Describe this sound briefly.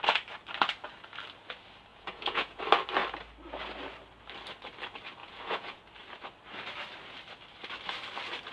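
Scrap aluminium foil crinkling as it is scrunched into balls and pressed into a metal brick mould.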